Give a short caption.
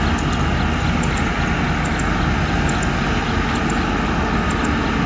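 Hyundai long-reach excavator's diesel engine running steadily while the machine sits sunk in deep mud.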